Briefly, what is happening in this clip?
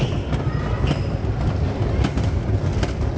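Electric bumper car rolling over a steel-plate arena floor: a steady low rumble with a few scattered clicks and knocks.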